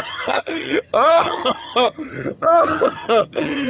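People laughing and calling out in several short outbursts without clear words.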